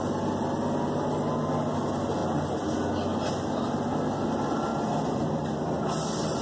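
City bus driving, heard from inside the passenger cabin: steady engine and road noise with a constant low hum.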